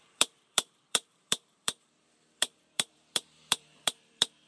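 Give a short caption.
Blacksmith's hand hammer striking hot bearing steel on a steel post anvil, shaping a knife blade.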